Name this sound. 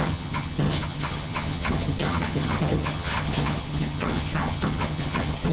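dough handling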